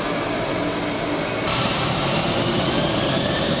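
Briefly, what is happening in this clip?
Boeing 767 twin jet engines whining at low power.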